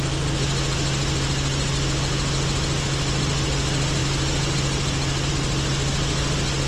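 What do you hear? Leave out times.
Helicopter running, a steady loud drone of turbine engine and rotors with a strong unbroken low hum.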